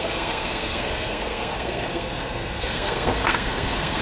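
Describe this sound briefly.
Steady hissing noise with a faint hum underneath, and a few light knocks.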